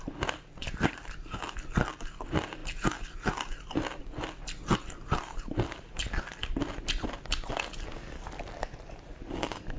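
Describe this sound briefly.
A person biting and chewing mouthfuls of matcha-coated crumbly ice close to the microphone: a dense, irregular crackle of crunches.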